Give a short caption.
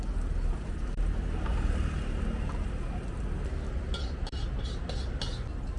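Gas wok burner running hard under a wok while a metal spatula tosses and stirs fried rice.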